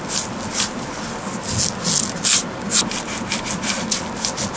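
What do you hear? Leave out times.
Foam sponge dauber dabbing and rubbing black leather dye onto a shoe's leather, a quick run of soft wet taps and strokes.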